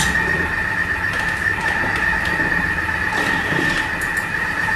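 A Thermomix food processor being set to mix: a few light plastic clicks from the lid being locked and the selector dial being turned, over a steady high electrical whine.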